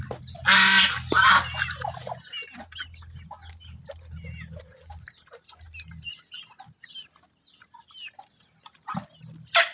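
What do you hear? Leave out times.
Domestic ducks and chickens calling.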